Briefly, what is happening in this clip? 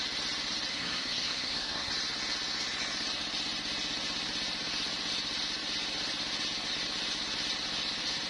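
Single-cylinder stationary diesel engine running steadily, belt-driving a large circular saw blade that spins free without cutting wood, giving a constant drone with a high whine over it.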